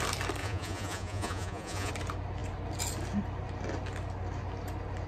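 Potato chip bag crinkling and rustling as a hand reaches in and takes chips out, with scattered light crackles.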